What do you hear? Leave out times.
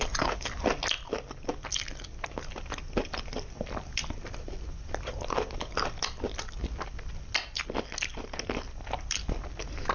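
Close-miked eating: a person chewing and biting food.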